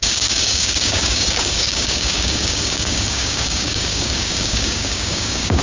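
A steady hiss with a few faint clicks, and one short thump near the end.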